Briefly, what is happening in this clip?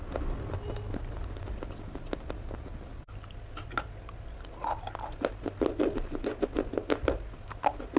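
Brittle pieces of slate clay being bitten and chewed close to the microphone: dense runs of sharp crunches come in several bursts, with quieter chewing pauses between them.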